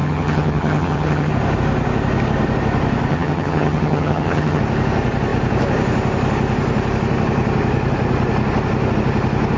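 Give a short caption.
Yamaha XSR700's 689 cc parallel-twin engine idling steadily, heard close to the exhaust.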